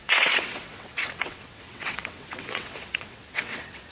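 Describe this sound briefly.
Footsteps crunching and rustling through dry fallen leaves and twigs, an irregular walking rhythm.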